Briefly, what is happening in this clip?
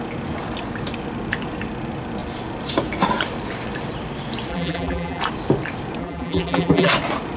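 Serving spoon scooping rigatoni in thick meat sauce from a skillet into a plastic meal-prep container: scattered soft knocks and scrapes with wet squelches and plops of food.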